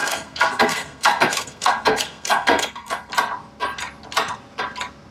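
Hand-pumped hydraulic shop press being worked, its pump clicking in a steady rhythm of about three to four clicks a second as the ram presses a new wheel hub bearing into the steering knuckle.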